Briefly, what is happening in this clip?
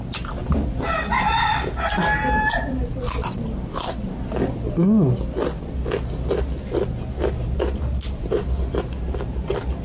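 Close-up crunching and chewing of raw carrot.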